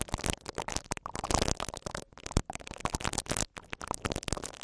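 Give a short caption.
Silicone brush ear picks rubbed and twisted against both grilles of a stereo recorder's microphones, giving a close, dense, scratchy brushing.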